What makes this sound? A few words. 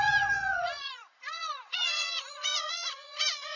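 rooster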